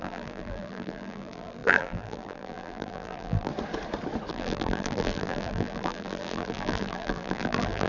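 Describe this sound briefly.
Mountain bike ridden over a rough forest trail: tyres crunching over stones and the bike rattling, with many small knocks and clicks.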